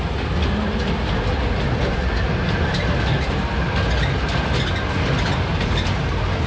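Small fairground children's train ride rolling past on its oval steel track: a steady rumble from the cars, with irregular clicks of the wheels over the rail joints.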